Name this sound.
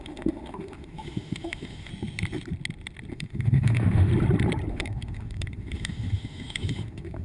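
scuba bubbles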